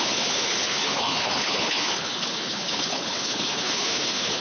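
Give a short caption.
Hurricane wind and heavy rain: a steady, loud rushing noise, with a few brief sharp crackles spread through it.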